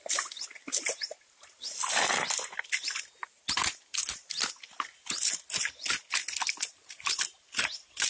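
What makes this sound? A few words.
footsteps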